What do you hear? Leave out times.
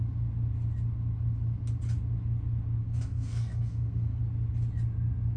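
Steady low hum of a diesel railcar engine, heard from inside the cab.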